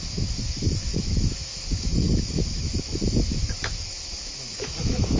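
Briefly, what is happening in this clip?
A steady high-pitched insect drone runs under irregular low rustling and bumping, which is the loudest sound.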